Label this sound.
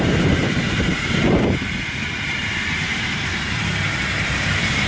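farm vehicle engine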